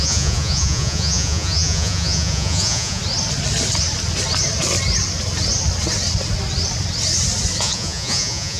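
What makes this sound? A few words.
insect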